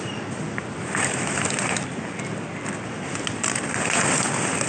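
Hand sickle slicing through grass and weed stems: a handful of irregular sharp cutting snaps with rustling of leaves, the loudest ones in the second half.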